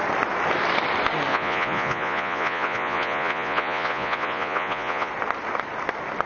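Audience applause: dense, steady clapping from many hands, with a few sharper claps standing out close by.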